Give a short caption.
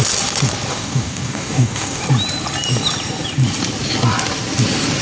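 An animal call.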